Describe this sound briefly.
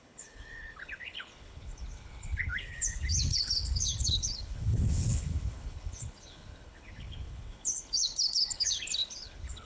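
Small songbirds singing outdoors.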